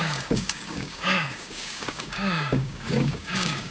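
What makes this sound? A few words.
human grunting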